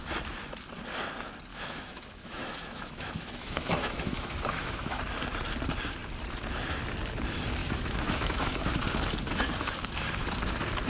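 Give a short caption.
Mountain bike riding downhill on a leaf-strewn, rocky trail: tyres crunching over dry leaves and loose stones, with the bike clattering over the rocks and wind rushing on the microphone.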